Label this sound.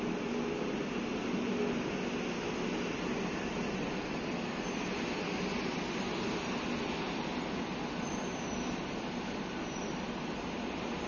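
subway train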